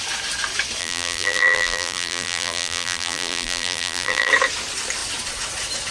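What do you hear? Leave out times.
Liquid being poured into a vessel.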